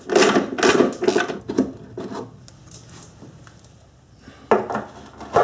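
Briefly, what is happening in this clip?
Irregular clicks, knocks and rubbing of hands and tools working on a plastic windshield washer reservoir, disconnecting its hose and wiring and unbolting it.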